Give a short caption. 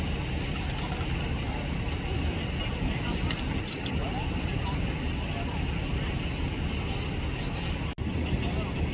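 Engines running steadily under a crash rescue, with rescuers' voices talking in the background.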